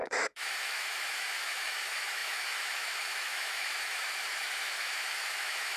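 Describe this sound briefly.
Walkie-talkie static.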